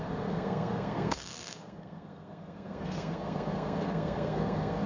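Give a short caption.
MIG welder tack-welding a cut seam in sheet-steel body panel.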